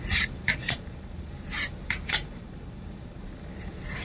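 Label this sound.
trading cards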